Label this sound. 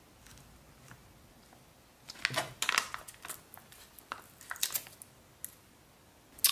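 chewing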